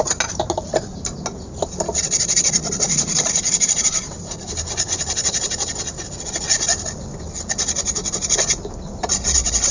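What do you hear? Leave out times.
Scraping and rubbing by hand on an air-compressor head as it is cleaned: an uneven run of scratchy strokes with small clicks.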